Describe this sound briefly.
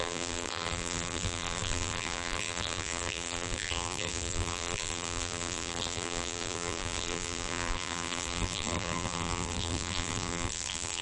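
Sliced garlic and ginger sizzling in hot oil in a metal wok, being fried until golden brown.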